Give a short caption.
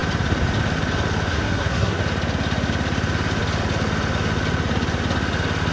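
Engine of a 7¼-inch gauge BR Class 03 outline ride-on locomotive running steadily as it travels along the track, with a steady high tone over the engine note.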